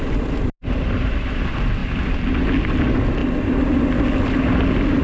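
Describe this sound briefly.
Steady rush of wind over the microphone mixed with tyres rolling on dirt and gravel at descending speed.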